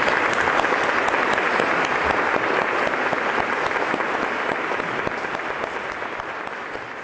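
Audience applauding, a dense patter of many hands clapping that fades gradually away over the second half.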